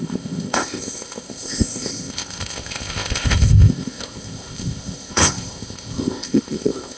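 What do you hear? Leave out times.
Irregular rustling and crinkling of a plastic bag being cut open and raw chicken breast being laid into a frying pan on a butane camp stove, with several sharp clicks and knocks.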